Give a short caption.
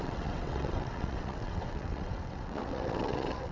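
Single-cylinder 270cc four-stroke rental kart engine heard on board while lapping.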